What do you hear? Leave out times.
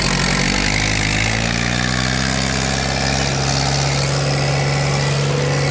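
Fiat 70-66 tractor's four-cylinder diesel engine running steadily, heard from inside the cab.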